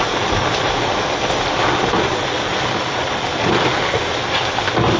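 A pot of potato greens simmering in stock, making a steady bubbling hiss. Three light knocks are heard over it.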